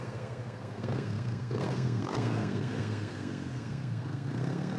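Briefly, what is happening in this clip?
Street traffic.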